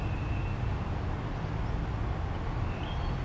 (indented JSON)
{
  "title": "建功地下道, 苗栗市 - The train runs through",
  "date": "2017-03-22 17:07:00",
  "description": "The train runs through, Next to the tracks, Bird sound, Traffic sound\nZoom H2n MS+XY +Spatial audio",
  "latitude": "24.56",
  "longitude": "120.82",
  "altitude": "53",
  "timezone": "Asia/Taipei"
}